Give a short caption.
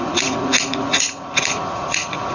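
Chef's knife chopping celery, lemon and cucumber on a plastic cutting board: sharp knocks of the blade on the board in irregular runs, with pauses between. A steady hum runs underneath.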